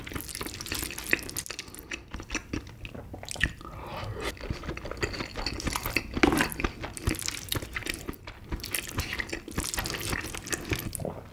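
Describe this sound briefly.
Close-miked eating of king crab meat: a wooden spoon scrapes and scoops in the crab's shell, between wet chewing and mouth sounds.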